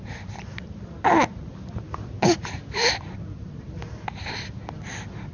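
An 11-week-old baby cooing: a few short breathy coos and gasps, the two loudest about one and two and a half seconds in, with small wet mouth clicks between.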